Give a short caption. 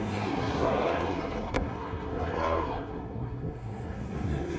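Superbike racing motorcycles passing at speed, one after another, their engine notes falling as each goes by and climbing again as they accelerate through the gears.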